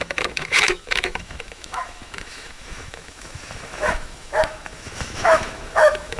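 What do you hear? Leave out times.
A hunting dog barking in runs of quick barks, with sharp gunshot cracks.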